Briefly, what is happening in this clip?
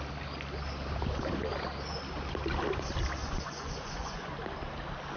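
Small, shallow stream flowing steadily.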